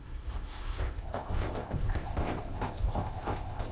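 Jump rope being skipped on a carpeted floor: a steady rhythm of soft thuds from the feet and rope landing, faint at first and settling into an even beat about a second in.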